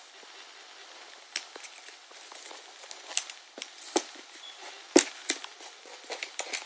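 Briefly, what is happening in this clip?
Handling noise from a Philips Shoqbox Bluetooth speaker: scattered light clicks and rubbing as its rubber end cap and ribbed casing are handled and turned over.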